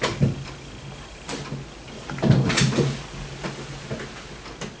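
Close handling noise: a few light knocks and clicks, with the loudest cluster about two seconds in.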